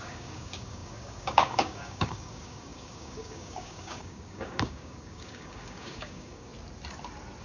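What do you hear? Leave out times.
Soup broth being ladled and poured into a bowl, with a few sharp clinks of metal utensils against pot and bowl.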